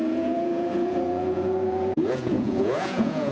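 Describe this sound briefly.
Lamborghini Aventador's V12 engine.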